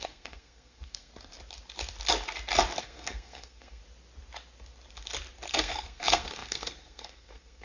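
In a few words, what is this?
foil wrapper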